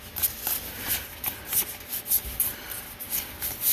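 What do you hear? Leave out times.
Magic: The Gathering trading cards being flicked and slid one by one through the hands as a booster pack is gone through.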